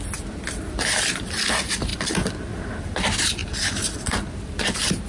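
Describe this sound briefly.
Magazine paper being handled for a collage: irregular rustling, tapping and tearing of paper cutouts.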